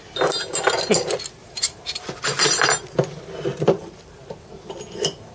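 Metal hand tools and small steel parts clinking and rattling as they are handled and moved about on a wooden workbench, in two main bursts of clinks with a few lighter clicks after.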